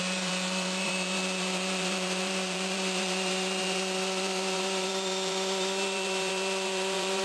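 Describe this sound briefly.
Stihl 361 two-stroke chainsaw engine running flat out on a dyno stand.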